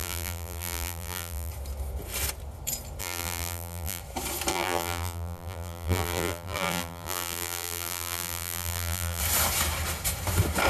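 Plastic bubble wrap and a cardboard shipping box rustling and crinkling as they are handled and cleared out, in uneven bursts with a longer stretch of rustling about two-thirds of the way in and a few sharp knocks.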